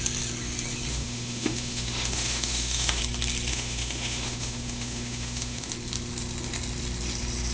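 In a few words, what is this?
frying food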